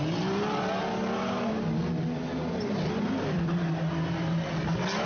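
Tuff truck's engine revving hard, its pitch rising and falling several times as the throttle is worked.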